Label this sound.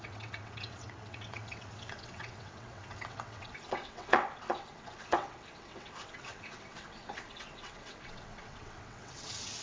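frying food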